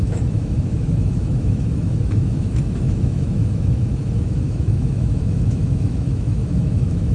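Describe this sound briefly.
Steady low rumble of an Airbus A380 heard from inside the upper-deck cabin in flight: airflow and engine noise as the airliner descends.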